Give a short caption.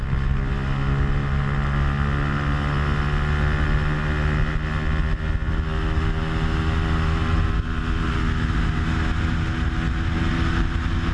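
Bajaj Pulsar 200 single-cylinder four-stroke engine, stock but fitted with an aftermarket exhaust, running at high revs under race load.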